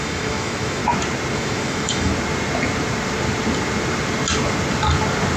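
A handful of faint, isolated clicks from a computer mouse over near-silent room tone.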